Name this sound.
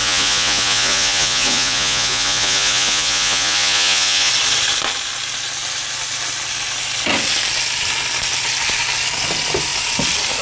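frying meat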